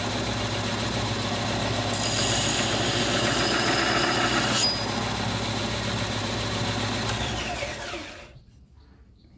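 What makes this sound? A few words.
belt sander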